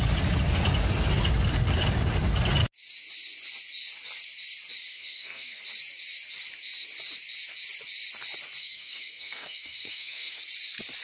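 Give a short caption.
Car driving along a road, heard from inside the cabin as a loud, steady low rumble of engine and road noise.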